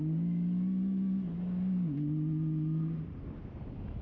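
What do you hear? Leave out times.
Yamaha YXZ1000R side-by-side's three-cylinder engine, running at low revs.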